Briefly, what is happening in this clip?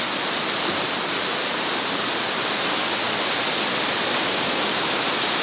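Steady rush of river water running through a rapid.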